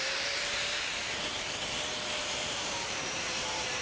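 Angle grinder's disc grinding across the face of a cold-rolled steel sheet to give it a brushed finish: a loud, steady grinding noise over the motor's whine, which settles a little lower in pitch about two and a half seconds in.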